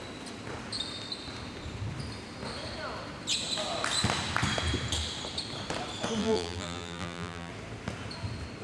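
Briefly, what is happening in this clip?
Basketball bouncing on a gym floor during pickup play, with sharp knocks through the whole stretch.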